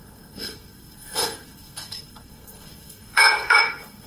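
Soft handling rustles, then two sharp, ringing clinks of a small drinking glass set down among other glasses about three seconds in, a third of a second apart, with a lighter knock near the end.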